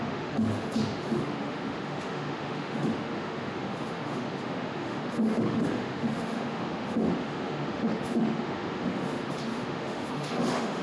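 Camera tripod being handled: scattered clicks and clunks as the center column and horizontal arm are turned and set upright and the legs knock on the tabletop, the loudest about five seconds in, over a steady background hiss.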